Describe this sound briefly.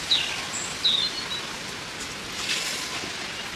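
Chicken and cluster-bean (gwarfali) curry sizzling steadily in a steel kadai.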